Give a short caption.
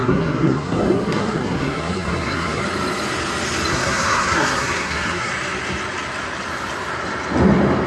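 Model train running on the miniature village's track, a continuous rumbling clatter.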